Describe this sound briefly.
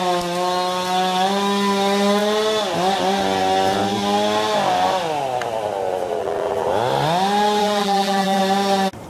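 Chainsaw engine revving in short bursts.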